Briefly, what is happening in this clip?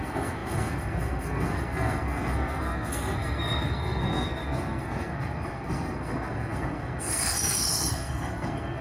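Light power of diesel locomotives crossing a steel truss railroad bridge: a steady low rumble of engines and wheels, with a quick run of clicks from the wheels over rail joints.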